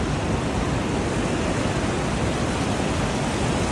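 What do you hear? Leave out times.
Fast, muddy river floodwater rushing past in a steady, even wash of water noise.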